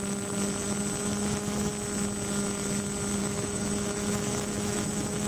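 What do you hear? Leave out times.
Twin electric motors driving 10x6 propellers on a foam-board RC plane, droning steadily at cruise power with only slight changes in pitch, heard from a camera mounted on the plane, with wind rushing over the microphone.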